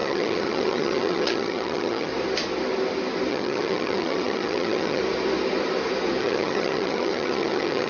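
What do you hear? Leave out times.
A steady mechanical whirring hum.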